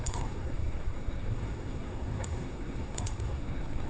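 A handful of sharp computer mouse clicks, spaced irregularly and bunched near the end, over a steady low electrical hum.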